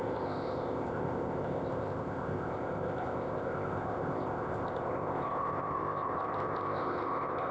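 Jet airliner engines at an airfield: a steady rushing noise with a faint steady whine, growing a little louder about five and a half seconds in.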